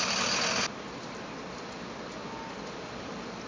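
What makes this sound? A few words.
truck engine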